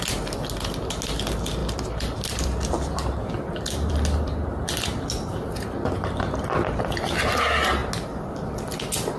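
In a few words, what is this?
plastic packet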